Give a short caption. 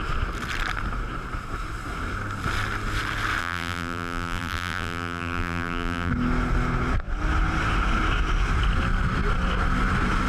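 Jet ski engine running under way.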